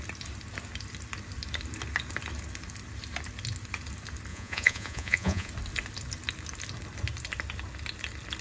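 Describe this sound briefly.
Lumpia (spring rolls) shallow-frying in hot oil in a pan: a steady sizzle full of small crackling pops.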